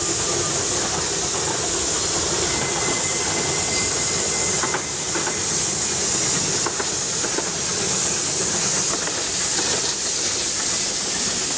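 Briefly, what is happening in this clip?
Narrow-gauge steam locomotives at a station: a steady hiss of steam over the low rumble of the engines.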